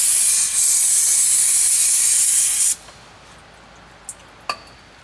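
Aerosol can of brake cleaner spraying in a loud, steady hiss, with a brief break a little under a second in. The spray cuts off suddenly about three seconds in, followed by a couple of small clicks.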